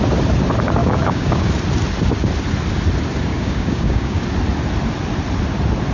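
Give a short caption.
Wind buffeting the microphone over the steady wash of breaking ocean surf.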